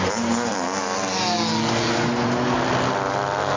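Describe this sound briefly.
Several race car engines running at once as cars pull away from the grid one after another, their overlapping engine notes rising and falling in pitch as they rev and accelerate.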